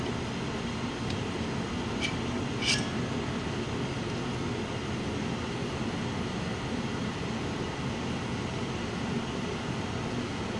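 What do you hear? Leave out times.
Steady low mechanical drone running unchanged.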